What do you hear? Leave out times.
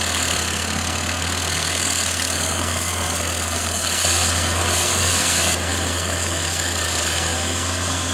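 RF-System HSF 65 hydraulic high-speed stump grinder on an excavator, chewing a tree stump into chips, over the steady deep hum of the excavator's engine running under load.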